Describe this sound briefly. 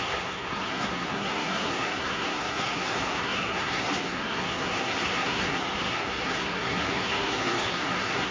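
Freight train of tank wagons rolling past behind electric locomotives: steady rumble of wheels and clatter over rail joints, with thin wheel squeals.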